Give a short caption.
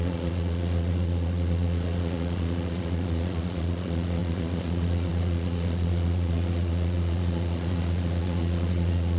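383-cubic-inch small-block Chevy V8 on an engine dyno, running steadily at low speed after a power pull: a steady low drone with a noisy rush over it.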